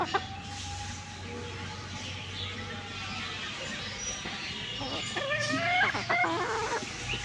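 Hens clucking while foraging: a few short clucks at the start, a long drawn-out call, then a louder run of clucks about five to six seconds in.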